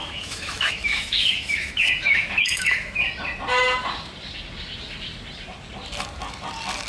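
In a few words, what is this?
bird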